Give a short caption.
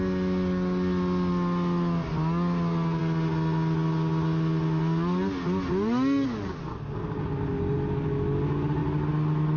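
Arctic Cat M8 snowmobile's two-stroke twin engine running under way at a mostly steady throttle. Its pitch rises and falls with throttle changes.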